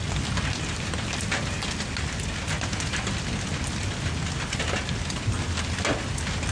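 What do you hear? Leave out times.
Brush pile burning in a stone-ringed pit, crackling with scattered sharp pops.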